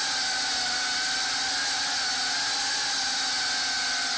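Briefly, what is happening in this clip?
FPV quadcopter's brushless motors and propellers whining, heard through the camera mounted on the drone.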